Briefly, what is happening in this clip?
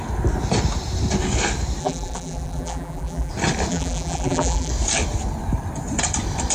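Steel bricklaying trowel scraping and spreading mortar on a brick pier.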